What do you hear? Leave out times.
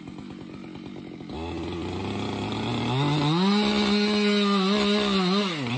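Gas chainsaw revving up and running at full throttle as it makes the back cut through an oak trunk, its pitch sagging a little at times under load.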